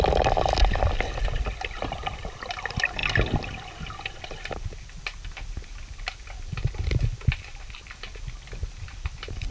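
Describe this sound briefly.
Underwater sound heard through a GoPro: a low, muffled rumble of river water.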